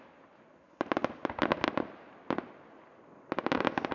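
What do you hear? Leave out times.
Aerial fireworks shells bursting.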